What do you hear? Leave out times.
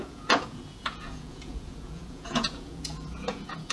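Irregular light clicks and knocks of hard plastic as the Epson L120 printer's frame and cover parts are handled and pressed into place by hand.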